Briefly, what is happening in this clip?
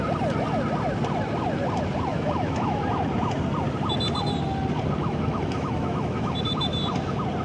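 A boat engine runs steadily under a fast, warbling, siren-like tone.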